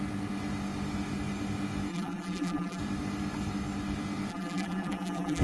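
Carrier 38QCA065 outdoor air-conditioner unit running in cooling mode: its fixed-speed compressor and condenser fan make a steady hum. A brief thump comes near the end.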